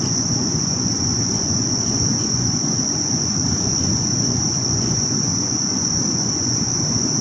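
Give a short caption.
Steady, high-pitched drone of insects, constant with no breaks.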